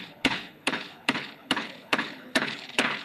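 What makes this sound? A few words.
hammer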